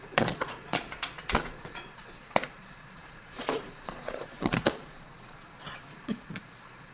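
A plastic rice paddle knocking and scraping against a stainless steel colander as cooked rice is tossed and mixed, in irregular sharp taps about a second apart.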